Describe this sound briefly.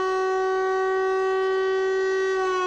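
Eclipse 8 tower siren sounding its noon blast, the daily signal.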